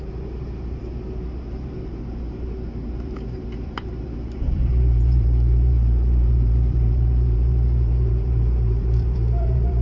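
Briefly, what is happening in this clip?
Steady low rumble inside the carriage of a Seibu Laview limited express train.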